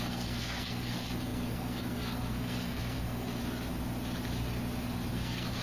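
Paper towel rubbing and rustling against a graphics card's GPU chip, wiping off old thermal paste, in a few short soft bouts over a steady low hum.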